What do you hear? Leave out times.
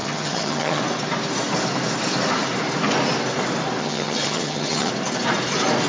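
Demolition excavators working: steady machinery noise with clanks and knocks of metal and rubble.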